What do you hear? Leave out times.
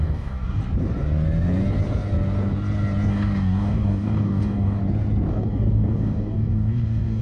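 Off-road race vehicle engines running hard, their pitch rising and falling repeatedly as they rev and drop back.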